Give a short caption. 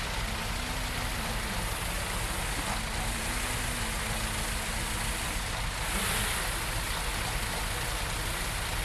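Diesel engine of heavy earthmoving machinery running, its pitch rising and falling as the throttle changes.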